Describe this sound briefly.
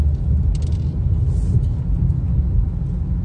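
Car driving slowly, heard from inside the cabin: a steady low rumble of engine and tyres, with a couple of brief faint hisses.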